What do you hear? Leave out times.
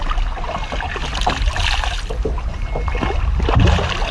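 Water splashing and lapping at the side of a small boat.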